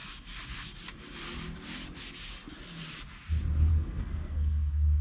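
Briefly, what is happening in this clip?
Shop towel wet with brake cleaner rubbed back and forth over a KTM 690 Enduro R's engine cover, a rough scrubbing hiss.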